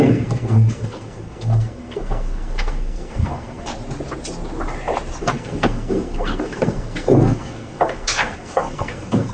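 Indistinct chatter of several voices across a meeting room, mixed with scattered knocks and clicks of people shifting chairs and handling things on the table.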